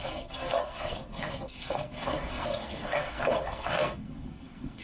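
A wooden stirring stick twirled between the palms in a metal pot of thin maize-flour porridge: repeated rubbing and scraping strokes, about two or three a second, with a few sharper knocks of stick on pot about three seconds in. The strokes stop about four seconds in.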